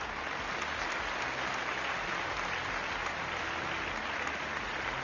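Applause: steady clapping that swells in and then stops abruptly near the end.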